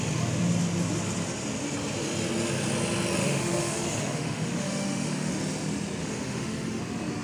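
Two small motorcycles passing one after another, their engines humming over a steady road and traffic noise.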